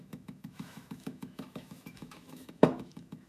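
Rapid light tapping of a marker against a rubber stamp on a clear acrylic block, several taps a second, as ink is dabbed onto the stamp. One sharper, louder click about two and a half seconds in.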